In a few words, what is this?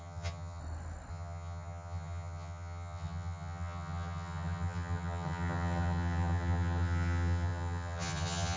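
wind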